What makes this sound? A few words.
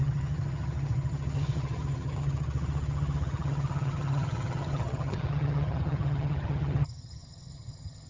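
motorcycle engine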